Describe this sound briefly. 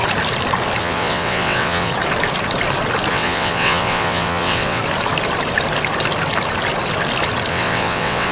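Water trickling steadily in an aquarium.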